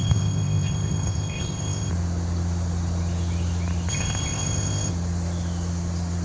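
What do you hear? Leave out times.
A steady low hum.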